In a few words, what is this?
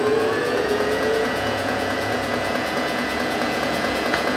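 milling machine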